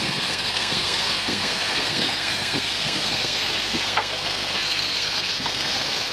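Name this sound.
steam locomotive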